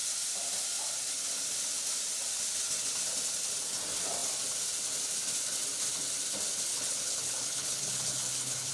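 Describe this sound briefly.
Chopper machine running with its 8 hp diesel engine: a steady rushing hiss with a faint low hum underneath.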